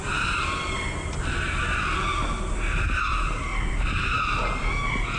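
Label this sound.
animal call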